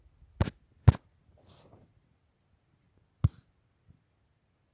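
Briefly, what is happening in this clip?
Scattered faint clicks and knocks at irregular intervals with quiet between.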